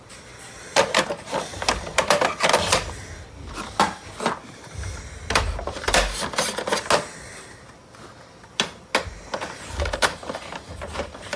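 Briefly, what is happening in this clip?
Plastic model train locomotive and cars being handled on the track.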